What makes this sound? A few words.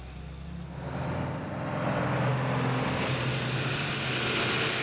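truck engine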